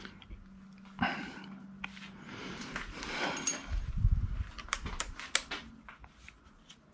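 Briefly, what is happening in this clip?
Cordless impact driver run in several short bursts on the 5/16 screws of an Onan twin's stator, with knocks and clatter of tools being handled in between.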